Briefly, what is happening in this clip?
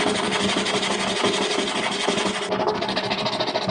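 Black plastic drill housing being hand-sanded: steady, fast back-and-forth rubbing and scraping of abrasive paper on plastic, changing abruptly in tone several times.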